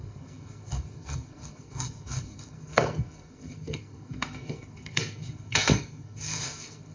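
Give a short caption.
Big kitchen knife cutting through a whole pineapple on a cutting board: irregular crunching strokes through the rind and knocks of the blade and fruit against the board.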